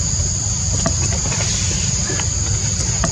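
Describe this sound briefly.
Steady high-pitched drone of forest insects, with a low background rumble.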